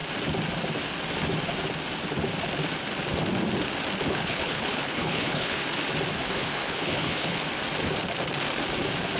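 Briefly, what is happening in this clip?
Heavy rain pouring down steadily.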